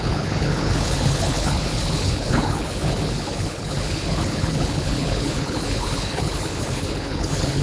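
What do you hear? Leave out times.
Caterpillar 320D excavator's six-cylinder diesel engine running steadily, with a steady high whine over the engine.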